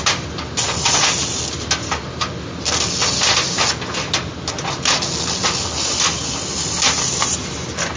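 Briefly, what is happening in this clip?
Pencil lead wired to four 9-volt batteries in series (36 V) dragged across aluminum foil, scratching and sparking in irregular hissing, crackling bursts as it melts a cut through the foil.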